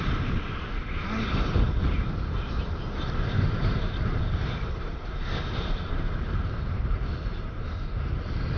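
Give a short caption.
Wind buffeting the microphone in a heavy, uneven rumble, over sea water sloshing and splashing around a paddleboard.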